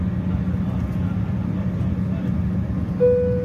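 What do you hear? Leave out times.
Cabin noise inside an Embraer 175 regional jet taxiing at idle thrust on its GE CF34 turbofans: a steady low hum over a constant rush of engine and air noise.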